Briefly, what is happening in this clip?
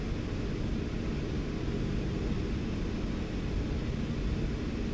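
Steady low hum and hiss of background noise, unchanging throughout, with no distinct events.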